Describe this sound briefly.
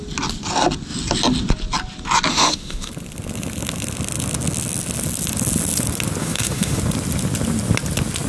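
Scraping and scattered clicks.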